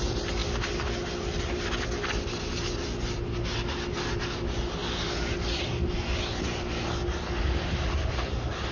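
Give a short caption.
Cloth rag rubbing and wiping over a stained wooden board in irregular strokes, buffing off excess finish, over a steady low hum.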